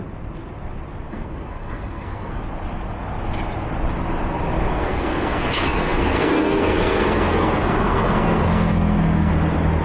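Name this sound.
heavy vehicle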